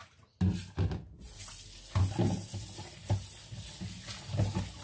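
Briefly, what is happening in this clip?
Kitchen tap running into a stainless steel sink while mussels are rinsed in a bowl under it, with scattered knocks and clatter from handling the bowl and shells.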